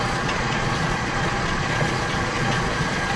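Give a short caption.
Steady hum of bakery machinery with a few sharp metal knocks.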